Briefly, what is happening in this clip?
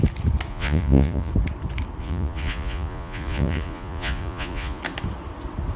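Product packaging being handled and opened: a run of irregular crackles and clicks over a low rumble.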